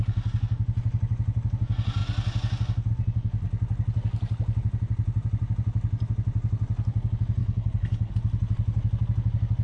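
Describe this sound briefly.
ATV engine running steadily at an even pitch, with no revving.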